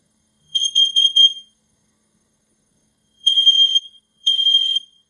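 Combination smoke and carbon monoxide alarm being tested with its test button: two clicks, a quick run of short high beeps, then after a pause loud half-second beeps about once a second.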